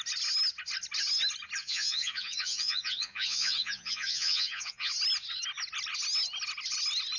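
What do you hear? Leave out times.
A dense, continuous chorus of many small birds chirping and twittering rapidly, from a bird-luring (pikat) recording meant to draw small birds such as bulbuls in.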